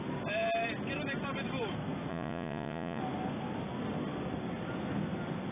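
Loud, steady road and engine noise inside a police patrol car driving at high speed, with a siren wailing faintly underneath.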